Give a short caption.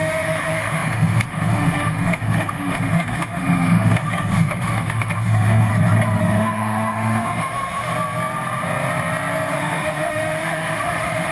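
BMW M3 race car's engine heard from inside the stripped cockpit, running hard under racing load, its pitch climbing and stepping with gear changes.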